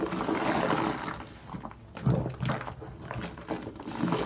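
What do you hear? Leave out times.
A foam sponge loaded with shaving-cream lather is squeezed and wrung by hand, giving wet squishing and crackling of foam.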